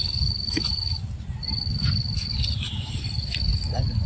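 An insect trilling in high, even bursts of about a second each, repeating every two seconds or so, over a low steady rumble with a few faint clicks.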